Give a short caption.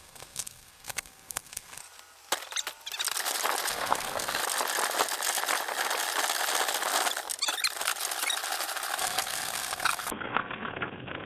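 Bicycle being walked over a rough dirt path with the camera fixed to it: rattling and clicking from the frame and handlebar.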